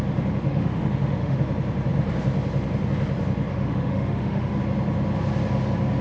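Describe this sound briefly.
Cummins ISL9 diesel engine of a NABI 40-foot transit bus heard from inside the bus, running under way.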